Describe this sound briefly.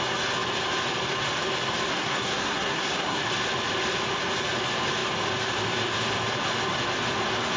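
Bideli 2 kg propane drum coffee roaster running mid-roast, before first crack.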